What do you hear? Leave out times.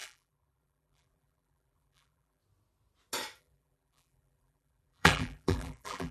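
Metal serving spoon scraping and knocking against a stainless steel frying pan while noodles are served from it.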